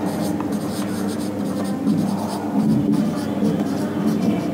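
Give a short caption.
Marker pen writing on a whiteboard: a quiet run of short scratchy strokes as words are written out.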